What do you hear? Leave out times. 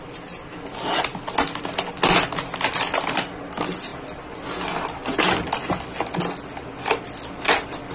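Plastic wrap and a plastic packaging tray crinkling and crackling as they are handled and pulled open, with irregular clicks and knocks.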